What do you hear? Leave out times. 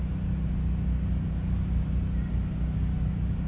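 Steady low engine rumble of city street traffic, an even hum with no breaks or changes.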